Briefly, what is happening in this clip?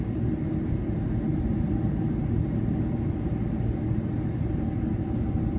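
Boeing 747-400 cabin noise heard inside the cabin during descent: the steady low rumble of the jet engines and rushing air over the fuselage, with a faint steady hum above it.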